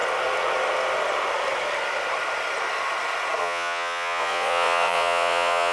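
Airliner cabin noise during the takeoff roll, sped up about tenfold so it sounds high and thin with no low rumble. A rising whine comes in near the end as the aircraft accelerates.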